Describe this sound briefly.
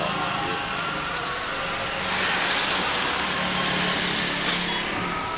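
Steady road and engine noise of a car being driven on a wet road, heard from inside the cabin.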